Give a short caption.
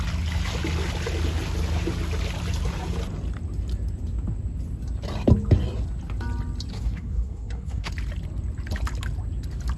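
Water splashing and sloshing as hands rub and wash cut pieces of loitta (Bombay duck) fish in a metal bowl of water.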